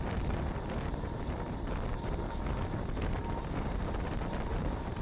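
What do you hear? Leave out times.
Wind buffeting the microphone through the open window of a moving suburban electric train, a loud steady rush over the train's low running rumble.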